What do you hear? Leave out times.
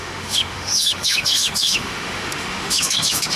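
Eurasian tree sparrows chirping.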